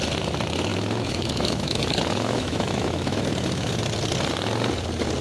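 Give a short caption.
Harley-Davidson V-twin motorcycle engine running while the bike rides along, with wind rush on the microphone.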